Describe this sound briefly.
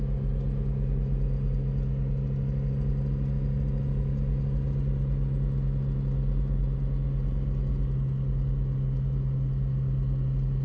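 Steady engine hum and road noise heard from inside the cab of a moving vehicle.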